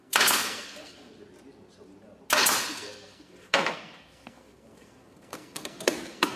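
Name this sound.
nail gun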